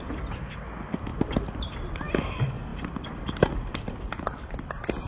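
Scattered sharp pops of tennis balls being struck and bouncing on hard courts, at irregular intervals, over faint background voices.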